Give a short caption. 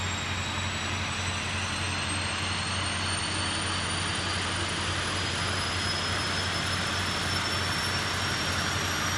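Twin turboshaft engines of a T625 helicopter spooling up on an engine run.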